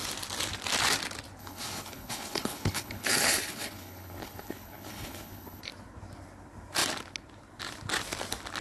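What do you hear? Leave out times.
Folded embroidered fabric rustling and crinkling as it is handled and turned over: irregular rustles with a few sharper crinkles.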